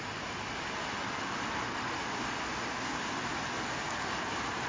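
Steady road traffic noise of cars passing on a busy street.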